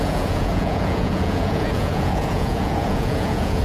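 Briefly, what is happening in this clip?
Steady rumble of a car's engine and tyres while it drives through a road tunnel, even and unbroken throughout.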